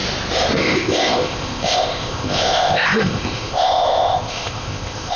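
Short, breathy vocal sounds from actors, coming in separate hissy bursts about once a second.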